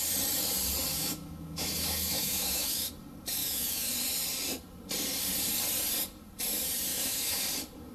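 Meguiar's clear headlight coating sprayed from an aerosol can in six separate passes, each a hiss of one to two seconds with short pauses between, the last one shorter. It is a light first coat of clear coat being laid over a sanded and polished headlight lens.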